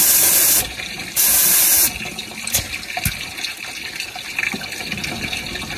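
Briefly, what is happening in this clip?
Compressed air hissing out of a 4x4's General Grabber all-terrain tyre through the valve stem as the tyre is aired down for off-road driving. It comes in on-and-off bursts.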